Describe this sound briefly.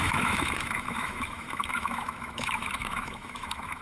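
Water rushing and splashing around a surf kayak as it is paddled through breaking surf, with spray hitting near the camera.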